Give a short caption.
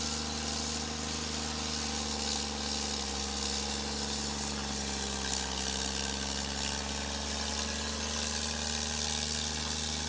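The uncovered replacement diesel engine of a Samsung SE350LC-2 excavator runs steadily under hydraulic load as the machine digs and swings.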